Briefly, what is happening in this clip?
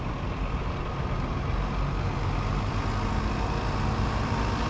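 Double-decker city bus engine running close by: a steady low rumble that grows slowly louder.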